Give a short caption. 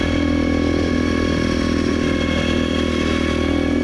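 Apollo 250RX dirt bike's 250cc four-stroke single-cylinder engine running continuously while ridden, engine speed rising and falling with the throttle.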